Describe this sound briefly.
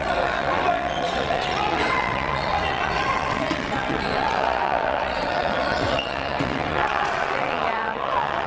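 Dodgeball players shouting and calling out over one another, with dodgeballs repeatedly bouncing on the hardwood gym floor and hitting players, all echoing in a large hall.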